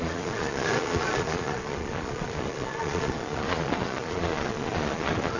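A running vehicle: steady dense noise with a constant mid-pitched hum.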